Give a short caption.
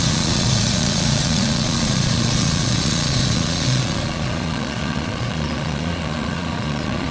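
Small engine of a road-works machine running steadily with a droning hum.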